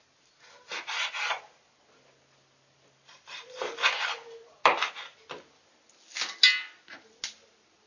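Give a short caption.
A kitchen knife sawing through raw beef onto a wooden cutting board.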